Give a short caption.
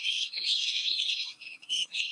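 Many lesser whistling ducks calling in high, overlapping whistles.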